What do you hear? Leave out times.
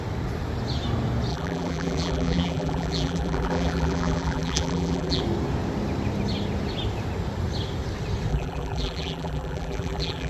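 Small birds chirping in short, repeated notes over a steady low rumble of street traffic.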